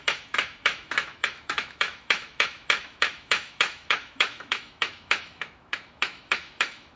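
Hammer tapping steadily on an old aluminum window frame, about three sharp blows a second, stopping about six and a half seconds in: the frame is being knocked loose from its concrete block opening.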